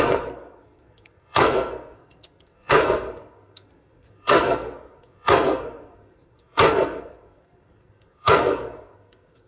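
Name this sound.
pistol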